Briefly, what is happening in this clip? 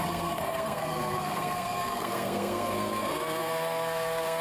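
Tuned 70cc two-stroke Puch Maxi racing moped engine at race pace, heard from on board. Its pitch dips and climbs back up several times as it slows for corners and accelerates out of them.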